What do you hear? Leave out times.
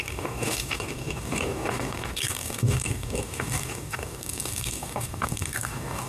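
Close-miked chewing and mouth sounds of a person eating a quesadilla.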